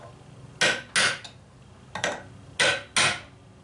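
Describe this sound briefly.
Ball-peen hammer tapping a new seal down the axle shaft of a 1944 Ford 2N tractor's rear axle: about twenty sharp, ringing blows, mostly in pairs or threes with short pauses between.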